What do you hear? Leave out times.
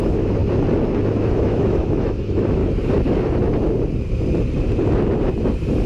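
Heavy wind buffeting on the camera's microphone while riding a Yamaha MX 125 scooter at road speed, with a steady low engine hum underneath.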